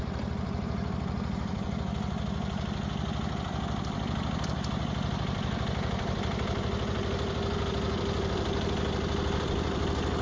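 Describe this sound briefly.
Small compact tractor's engine running steadily at low speed while the tractor is driven.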